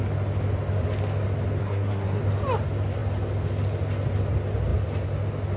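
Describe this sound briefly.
Steady low machine hum in the background, an even drone that does not change.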